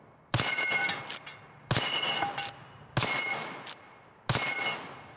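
Four .357 Magnum shots from a muzzle-braked Rossi R92 lever-action rifle, about 1.3 seconds apart, each with a short metallic ring from steel Texas Star plates being hit and a smaller clack shortly after.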